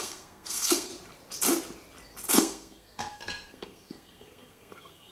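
Eating beef pho with chopsticks: a few short slurps, then wooden chopsticks clicking against a ceramic bowl with a brief ring.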